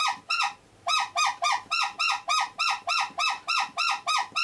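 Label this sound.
bulb horn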